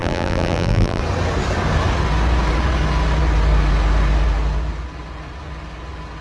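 Low, steady rumble of a heavy truck's engine, dropping away about five seconds in.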